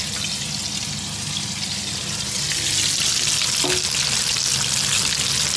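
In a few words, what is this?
deep frying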